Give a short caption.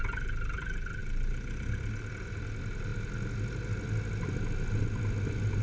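Vehicle driving on a sealed road: steady engine and road noise, mostly low rumble, starting abruptly at the outset.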